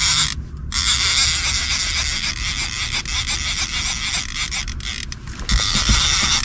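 Fishing reel clicking rapidly as a hooked musky is fought on the line, stopping briefly a few times. A couple of dull knocks about six seconds in.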